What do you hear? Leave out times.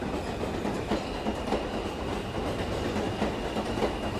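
New York City Subway train approaching and running past close by: a steady rumble of wheels on rail that grows louder, with rapid clicks over the rail joints.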